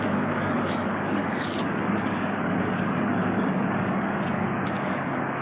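Steady low hum of outdoor background noise, with a few faint clicks.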